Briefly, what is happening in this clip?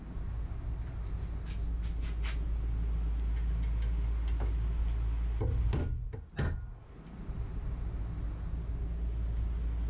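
Hammer blows on a punch against a steel hydraulic-ram gland cap held in a bench vise, knocking out the centre-punch stakes that lock its seal in: sharp metal-on-metal taps in short clusters.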